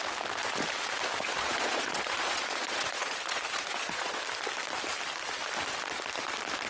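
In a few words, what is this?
rain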